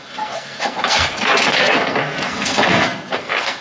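Steel engine hoist being wheeled up to the front of a pickup: metal rattling and clattering from the hoist's frame, chain and casters, with a louder clank near three seconds.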